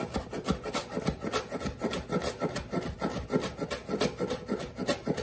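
Chef's knife rapidly chopping fresh cilantro on a wooden cutting board: fast, even knocks of the blade on the board, about five a second.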